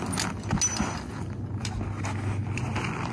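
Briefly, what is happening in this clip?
Scattered light clicks and rustling of climbing hardware as a rope ascender is pushed up a fixed rope and cinched tight.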